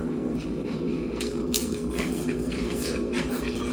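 Hot sauce squeezed from a plastic squeeze bottle: faint squishing and a few soft clicks over a steady low room hum.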